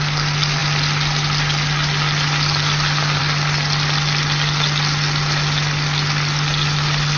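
Prawns shallow-frying in hot oil in a nonstick pan: a steady sizzle, while a spatula turns them over once they are browned on one side.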